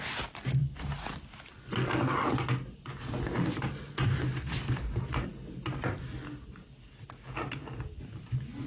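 Handling noise from a fashion doll in a fabric dress being turned in the hands and laid down on a table: rustling cloth with irregular light taps and clicks.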